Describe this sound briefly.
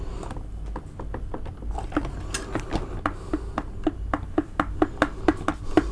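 A plastic RC monster truck toy being handled and turned over by hand.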